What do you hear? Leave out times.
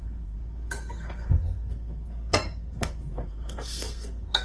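Metal chopsticks and a spoon clinking against a ceramic bowl of mussels while eating, in scattered irregular clicks and short clatters.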